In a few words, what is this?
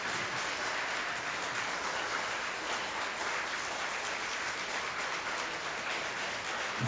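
applause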